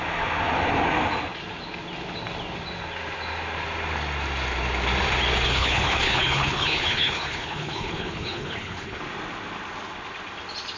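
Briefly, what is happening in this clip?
Škoda Superb driving past.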